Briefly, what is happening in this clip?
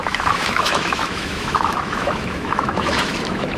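Water splashing and rushing along the side of a moving stand-up paddleboard.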